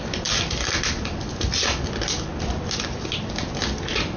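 Trading-card pack wrapper crinkling and tearing as it is peeled open by hand and the card stack slid out: a run of irregular crackles.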